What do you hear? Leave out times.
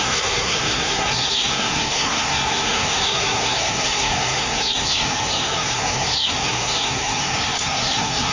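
GMC Yukon SUV idling with a steady low hum, with a few short, high, falling bird chirps over it.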